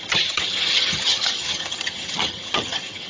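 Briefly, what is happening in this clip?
Bamboo poles and split bamboo slats knocking and clattering against each other and the bamboo frame as they are handled and set in place.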